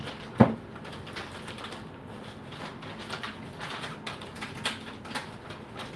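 Scattered light clicks and taps at an irregular pace, with one louder knock about half a second in.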